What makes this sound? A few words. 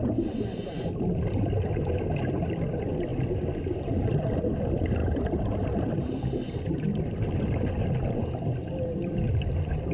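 diver bubbles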